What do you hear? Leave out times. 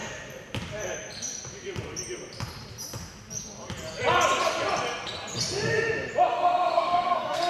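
A basketball bouncing on a hardwood gym floor during live play, with indistinct voices echoing in a large hall.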